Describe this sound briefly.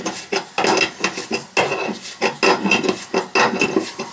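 Hand tool scraping and clicking against the metal shut-off valve and water supply line fitting under a toilet tank, in a quick, uneven run of rasping strokes and clicks.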